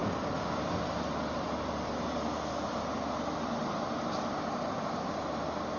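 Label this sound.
diesel train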